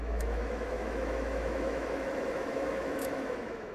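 Star Sound power amplifier's cooling fans whooshing at full speed on power-up, a steady rush of air with a faint held hum. Near the end the rush eases off as the amplifier finishes starting up and its fans drop back to low speed.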